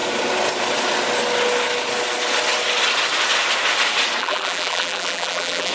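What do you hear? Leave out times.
Airbus Helicopters H135 (EC135 T3H) twin-turbine helicopter lifting off and climbing away overhead.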